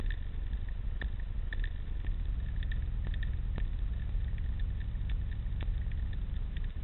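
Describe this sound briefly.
Underwater ambience picked up by a camera in a waterproof housing: a steady low rumble of water, with scattered faint clicks and crackles.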